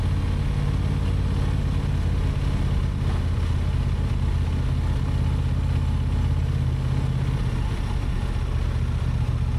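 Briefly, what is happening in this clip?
Honda Transalp XL750's parallel-twin engine running steadily at low revs, its pitch shifting only slightly.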